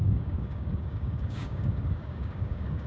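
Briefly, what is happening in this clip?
Low, steady rumble of a diesel train locomotive idling at the platform.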